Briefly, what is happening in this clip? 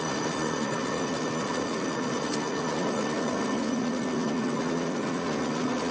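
1981 Porsche 911SC's air-cooled flat-six running hard under acceleration, heard from inside the cabin over steady wind and road noise.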